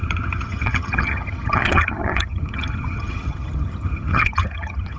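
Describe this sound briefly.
Choppy sea water sloshing and splashing at the surface, heard close up, with many sharp splashes over a steady low rumble.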